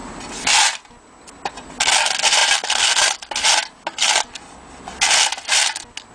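Loose rusty metal parts clinking and rattling against each other and a metal tin as a hand stirs through them, in four bursts, the longest nearly two seconds.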